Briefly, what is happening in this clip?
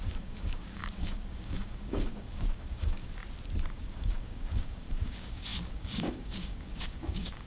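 A metal scraper drawn in repeated short strokes across oiled skin on a lower back.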